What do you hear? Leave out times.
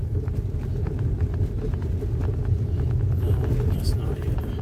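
Steady low road rumble heard inside a vehicle's cabin as it drives along a wet gravel and dirt road, with faint ticking from the road surface.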